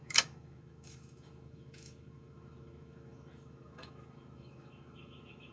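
A single sharp snip about half a second in, scissors cutting nylon fishing line, followed by a few faint handling clicks over a steady low hum. Near the end comes a quick run of faint chirps.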